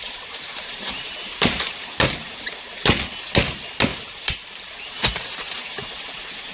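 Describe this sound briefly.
Machete chopping a wooden pole.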